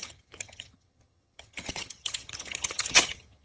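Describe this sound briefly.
Capuchin monkey crinkling and pulling at plastic snack bags.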